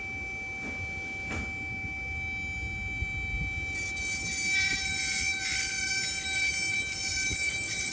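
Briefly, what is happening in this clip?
Small electric rotary tool running with a steady high whine as its thin bit drills into a carnelian agate bead.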